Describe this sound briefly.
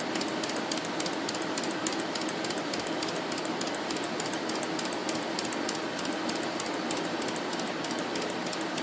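Small model stationary steam engine running at speed, its rods and flywheel turning with a rapid, even clatter of clicks over a steady hum.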